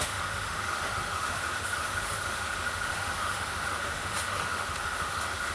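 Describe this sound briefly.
Engine running steadily, a low rumble with a steady whine above it.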